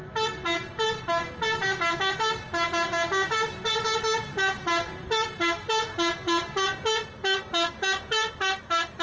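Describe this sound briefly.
Indonesian tour bus's telolet horn, a set of tuned air horns. It sounds a long held chord.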